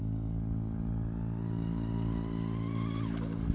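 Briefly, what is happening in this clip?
The brushless electric motor of a high-speed RC tunnel hull boat whines as it is driven across the water, its pitch rising and falling with the throttle.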